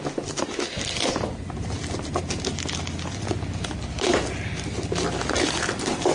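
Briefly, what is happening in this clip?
Parcel packaging being unwrapped by hand: a plastic courier mailer and paper wrapping crinkling and tearing, irregular rustling broken by several sharp crackles and rips.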